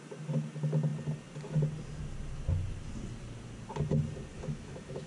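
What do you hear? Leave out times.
Hands handling small parts and a case on a desk: irregular clicks, taps and light knocks in clusters.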